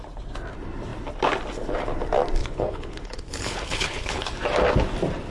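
Gift wrapping paper crinkling and tearing as it is pulled off a small cardboard candy box, in irregular rustles.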